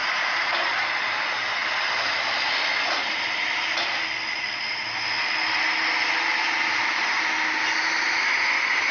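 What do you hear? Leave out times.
Heavy truck engine running steadily as a truck tractor with a loaded lowboy trailer moves across a ferry ramp, under a constant hiss.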